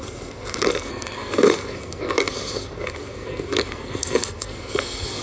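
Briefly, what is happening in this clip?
A person crunching and chewing a mouthful of chalk close to the microphone.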